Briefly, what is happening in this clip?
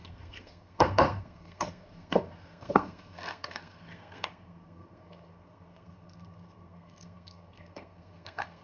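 Wire potato masher mashing boiled potatoes in a metal pot.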